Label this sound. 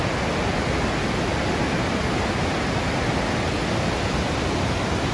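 waterfall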